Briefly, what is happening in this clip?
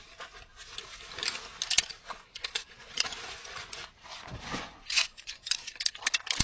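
Nylon stuff sack rustling as a folding camp chair is unpacked.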